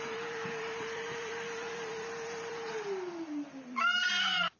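Numatic Henry vacuum cleaner running steadily, then switched off about three seconds in, its motor whine falling in pitch as it spins down. Near the end a brief, loud, high-pitched cry sounds over the spin-down before the sound cuts off abruptly.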